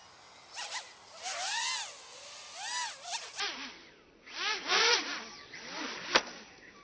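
The brushless motors and propellers of an FPV racing quadcopter whine from a distance in a few swells, the pitch rising and then falling as the throttle is punched through flips. A single sharp knock comes about six seconds in.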